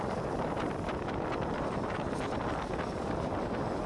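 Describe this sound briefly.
Wind buffeting the microphone over the steady running rumble of a passenger train at speed, heard from an open coach door.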